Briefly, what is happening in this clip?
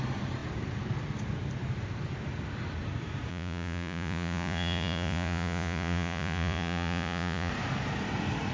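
Steady low rumble of road traffic.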